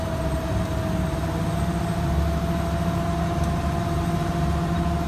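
Amphibious Duck tour vehicle's engine running steadily under way, heard from inside the open passenger cabin: a constant low drone with a thin steady higher tone over it.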